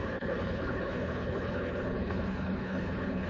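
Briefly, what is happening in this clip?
Triumph Sprint's three-cylinder engine running steadily at cruising speed.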